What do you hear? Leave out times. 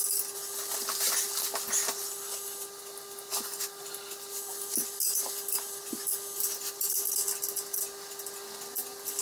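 Small metal clicks, taps and rattles of wheel hardware (axle bolt, washers and nut) being handled and fitted by hand onto an air compressor's steel tank, coming in scattered clusters. A faint steady hum runs underneath.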